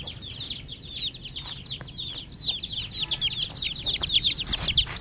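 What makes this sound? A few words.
chicks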